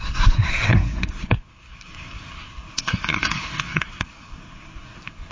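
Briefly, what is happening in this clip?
Knocks, bumps and rustling from handling gear in a small boat while a fish is landed at the side.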